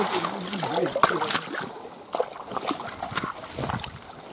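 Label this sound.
sieve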